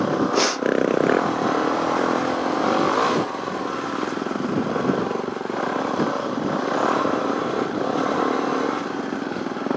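Suzuki DRZ400E dirt bike's single-cylinder four-stroke engine running under varying throttle while trail riding. A sharp click or knock comes about half a second in.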